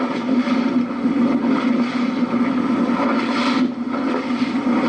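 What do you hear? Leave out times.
Motorboat engine running steadily under way, a constant hum with wind and water rushing past.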